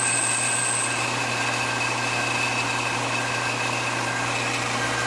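Metal lathe running steadily while a long, thin drill bit is fed slowly into a spinning bushing: a constant machine hum with a few steady whining tones, one high tone stopping about a second in.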